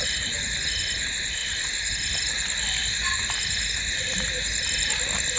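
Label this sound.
cricket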